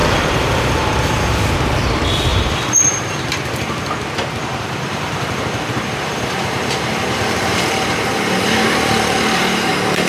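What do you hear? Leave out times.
Riding on a motorbike in city traffic.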